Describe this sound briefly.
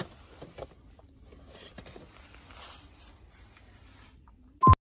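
Low shop ambience and handling noise from a handheld camera, with a few light clicks and knocks.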